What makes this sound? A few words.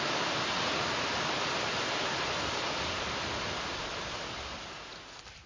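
stream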